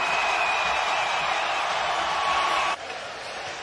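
Stadium crowd cheering, with a thin held high note over the roar; the cheering cuts off sharply about three seconds in to a quieter crowd murmur.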